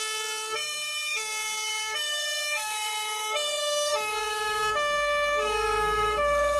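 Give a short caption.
A fire engine's two-tone German Martinshorn sounding, switching back and forth between two notes as the truck passes on an emergency run.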